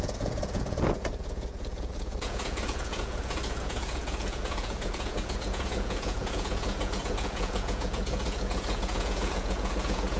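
Twin-engine light airplane's piston engines: one already running, the second catching on its starter about two seconds in and then running steadily with the first. It is the second engine's first start after 37 years of sitting.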